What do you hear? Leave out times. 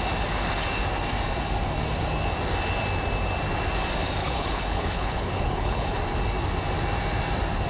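Jet airliner engines running, a steady low rumble with a thin high whine held over it.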